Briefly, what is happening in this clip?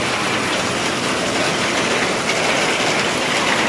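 Heavy rain falling steadily, with water streaming off the roof edges.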